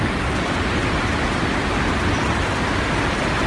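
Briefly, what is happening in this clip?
Steady, deep rushing noise of a waterfall's falling water, even throughout with no breaks.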